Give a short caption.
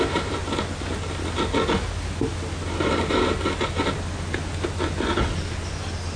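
Bench chisel paring glued-in mahogany splints flush on a guitar headstock: quiet, irregular scraping strokes of the blade on wood.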